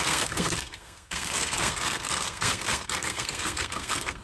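Clear plastic bag crinkling and rustling as it is handled and pulled open by hand to unwrap a new water pump, with a brief lull about a second in.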